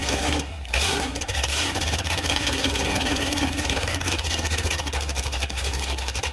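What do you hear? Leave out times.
Mega truck's engine running loud and low as the truck rolls along, picked up by a microphone under the chassis.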